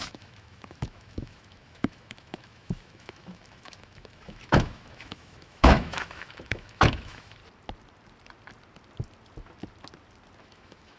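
A few heavy thuds from a Tesla car door and body about four and a half to six and a half seconds in, as a person climbs out of the car. Scattered drips tick on the car and the snow-covered tent throughout.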